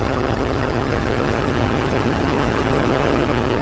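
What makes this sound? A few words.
truck engine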